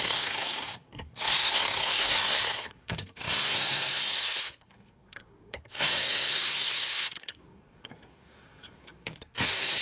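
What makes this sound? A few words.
electric ratchet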